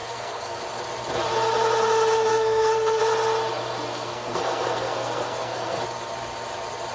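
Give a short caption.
Bridgeport milling machine running with a Procunier tapping head, tapping threaded holes in aluminum plate.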